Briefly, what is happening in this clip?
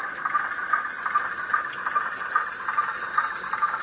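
Recorded steam-engine sound from the DCC sound decoder in a Hornby OO-gauge Peckett W4 0-4-0ST model locomotive as it runs.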